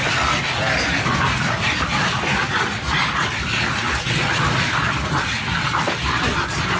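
A pack of pugs milling together, with many short dog sounds in quick succession.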